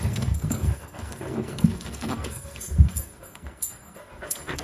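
A dog panting, with a few soft knocks now and then.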